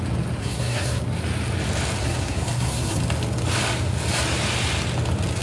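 Soapy kitchen sponge squeezed and wrung by hand over a sink of suds: wet squelching and crackling foam in several swells, the strongest in the second half. A faint steady low hum runs underneath.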